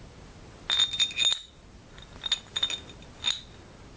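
Metal bolt clinking against a metal mounting plate (the lower grommet plate of an Ergotron LX desk-mount arm) as it is threaded through and clipped into place. The sound comes as a few clusters of sharp, ringing metal clicks, the first about a second in, then more in the middle and a couple near the end.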